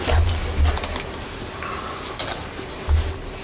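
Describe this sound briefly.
Freshly Scandi-sharpened Mora Companion knife carving a seasoned yew spatula blank: a run of short, irregular slicing cuts and scrapes through the wood, with some dull low thumps mixed in.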